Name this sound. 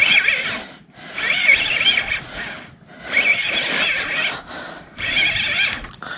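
fishing reel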